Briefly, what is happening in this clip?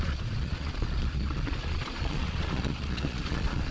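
Wind buffeting the microphone over the rumble of a Giant Trance 27.5 mountain bike riding down a dirt trail, with tyres on dirt and roots and constant small rattles and clicks from the bike.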